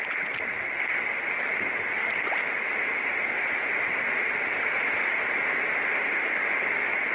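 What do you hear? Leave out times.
Rushing water of a Class III river rapid, growing steadily louder as the kayak draws near it.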